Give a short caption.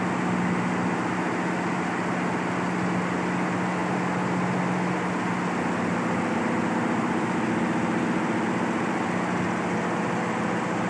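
A 23-head Allies computerized embroidery machine stitching at 900 RPM: steady, loud mechanical running of the many needle heads.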